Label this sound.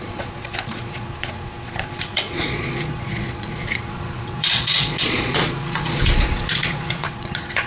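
screwdriver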